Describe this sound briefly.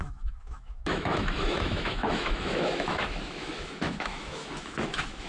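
Shoes scuffing and scraping on rock-cut stone steps in a narrow tunnel, with clothing rustle and small knocks against the rock.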